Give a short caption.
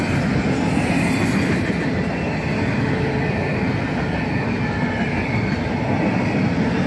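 Empty double-stack well cars of a long freight train rolling past at close range: a steady, loud rumble with a dense run of wheel clicks over the rail joints.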